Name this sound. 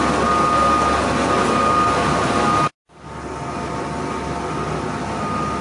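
background noise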